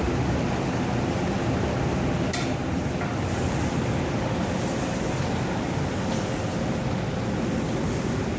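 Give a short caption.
Steady machine noise of an automatic cabinet-door spray-painting line running, its roller conveyor, motors and fans going without a break, with a couple of faint clicks.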